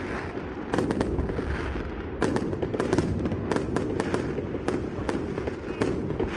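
Fireworks display: a dense run of sharp bangs from aerial shells bursting overhead, several a second, over continuous noise between them.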